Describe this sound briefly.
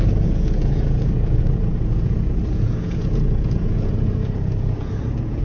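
Ford Endeavour SUV driving slowly over a rough dirt track, heard from inside the cabin: the engine keeps up a steady low rumble, with scattered knocks and rattles as the wheels go over ruts and stones.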